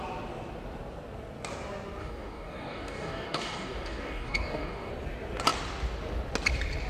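Badminton rally: a racket striking the shuttlecock, several sharp cracks about one to two seconds apart, echoing in a large sports hall.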